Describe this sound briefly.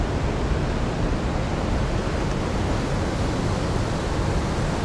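Steady rushing of white water: the River Nevis running through its rocky gorge.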